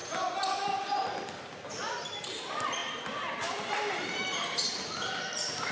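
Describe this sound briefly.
Indoor basketball game: a ball bouncing on the hardwood gym floor amid constant overlapping, indistinct voices of players and spectators, echoing in a large gym.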